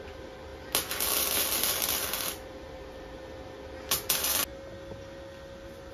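Arc welding on a small steel part: one crackling, sizzling weld bead about a second in lasting about a second and a half, then two short tack-weld bursts around four seconds in. A faint steady hum sits underneath.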